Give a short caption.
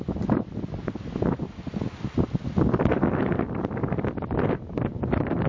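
Wind buffeting the microphone in uneven gusts, with small waves washing onto the shore.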